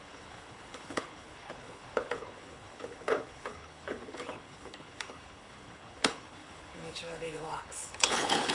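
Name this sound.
food processor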